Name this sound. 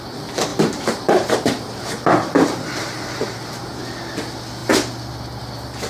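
footsteps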